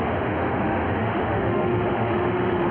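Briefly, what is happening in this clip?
Hitachi diesel-electric locomotive hauling an express train away from the platform.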